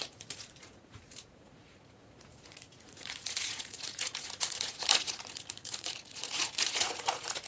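Foil wrappers of Panini Prizm Fast Break basketball card packs crinkling and tearing as packs are opened, in quick rustles that start about two and a half seconds in.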